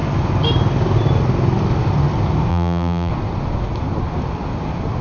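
City street traffic: a steady low rumble of motor vehicles and motorbikes close by, heard from a bicycle riding through it.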